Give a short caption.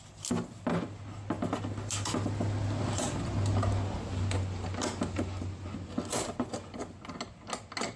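ACDelco steel oil filter can being cut open in a clamp-style oil filter cutter.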